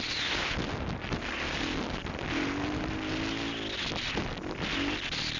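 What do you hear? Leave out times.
KTM dirt bike engine revving up and down under load on a soft sand track, with wind buffeting the microphone.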